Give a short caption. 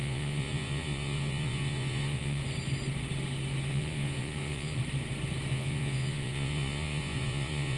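Robinson R44 Raven II helicopter in flight, heard from inside the cabin: the steady drone of its six-cylinder Lycoming engine and rotors, a strong low hum that holds constant throughout.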